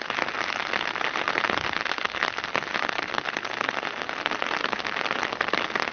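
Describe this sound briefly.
Steady rain falling, a dense hiss of many small drop ticks.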